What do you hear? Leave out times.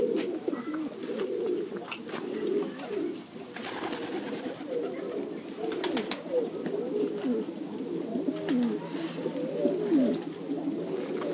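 A flock of Macedonian Dunek pigeons cooing continuously, many birds overlapping, with a few brief clicks.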